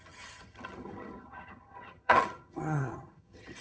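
Steel tongs tapping and scraping against a freshly poured silver bar in a graphite ingot mold, with light taps and then one sharp clink a little over two seconds in. A brief murmur of a voice follows the clink.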